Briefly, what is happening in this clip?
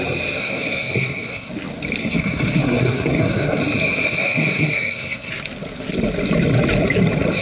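Scuba diver breathing through a regulator underwater.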